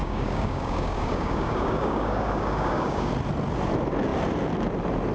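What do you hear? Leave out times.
Polini Thor 250 single-cylinder two-stroke paramotor engine running steadily in flight.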